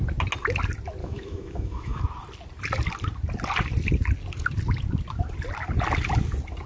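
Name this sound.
fish splashing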